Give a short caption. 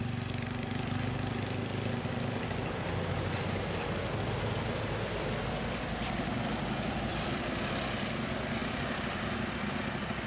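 Heavy diesel trucks running past on the road.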